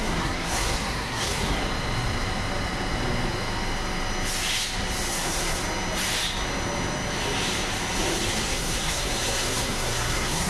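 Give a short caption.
Five-axis vertical machining center running and cutting a workpiece: a steady spindle whine over dense machining noise, with a few brief louder bursts now and then.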